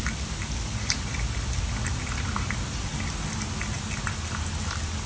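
A cat eating wet food from a stainless steel bowl: faint, irregular small clicks of chewing and licking.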